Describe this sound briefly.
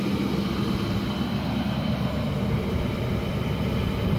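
Chevy Silverado Duramax turbo-diesel V8 idling steadily through its stock exhaust, with barely any turbo whistle above the idle.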